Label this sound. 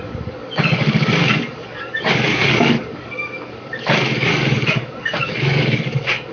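sewing machine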